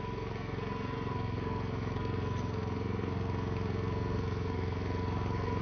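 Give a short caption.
Engine of a WADO SX1392 tracked walk-behind snowblower running steadily as the machine crawls along a cleared path.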